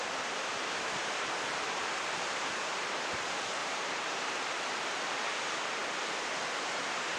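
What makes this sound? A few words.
fumarole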